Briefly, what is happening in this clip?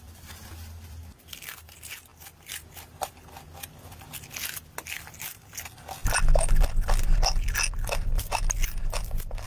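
Crisp crunching and cracking of a small piece of roasted food held in split bamboo tongs, as many sharp separate cracks.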